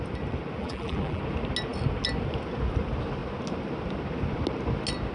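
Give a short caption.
A metal spoon clinking against a glass of milky tea: a dozen or so light, irregular clinks over steady background noise.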